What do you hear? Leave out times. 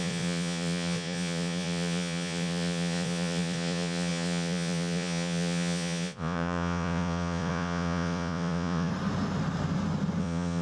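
Soloy turbine engine of a Cessna Ag Husky spooling up on start, a high whine rising slowly and steadily as the propeller comes up to speed.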